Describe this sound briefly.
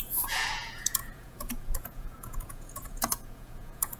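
Computer keyboard keys clicking in scattered keystrokes as a short caption is typed.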